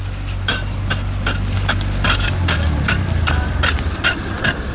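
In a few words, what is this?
hoe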